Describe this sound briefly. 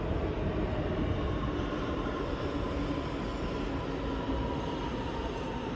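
New York City subway train running on the track through an underground station.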